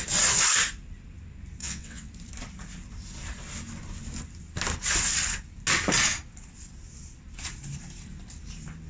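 Cardboard mailer envelopes and paper being handled, sliding and rustling in several short scrapes, the loudest about half a second in, with light taps in between.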